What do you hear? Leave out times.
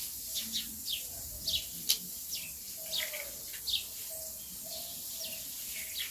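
A spoon and a fork clinking and scraping in shallow metal bowls as eggs are whisked, a run of light clicks, with birds chirping in the background.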